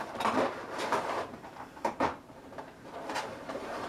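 A cardboard box and plastic tray of makeup brushes being opened and handled, with a few scattered knocks against the table and faint rustling in between.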